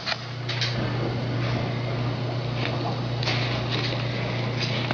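A steady low hum that sets in just after the start, with a few faint scattered ticks.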